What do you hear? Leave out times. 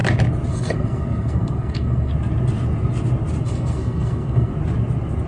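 Dauber brushes rubbing stain onto leather sole and heel pieces, a light scratchy scrubbing, over a steady low hum; a few sharp clicks.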